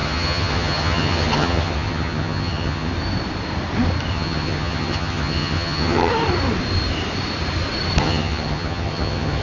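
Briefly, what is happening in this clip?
Steady rush of a jungle river and waterfall at night.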